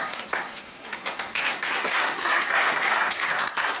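Audience applauding, with individual claps audible. The applause dips briefly about a second in, then rises again.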